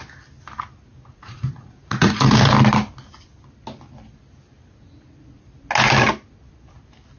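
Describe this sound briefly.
Plastic toy fruit and vegetable pieces clattering and clicking as they are handled in a plastic crate and set on plastic cutting boards, in a few short bursts of rattling.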